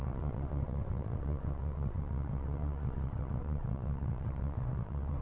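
Sport motorcycle's inline-four engine idling with a steady low rumble.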